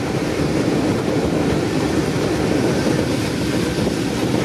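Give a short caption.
Steady running noise of an n-Wagen passenger coach rolling at speed: an even rumble of wheels on the rails.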